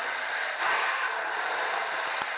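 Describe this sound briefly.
A combat robot's geared electric drive motors whining as it drives around on a concrete floor.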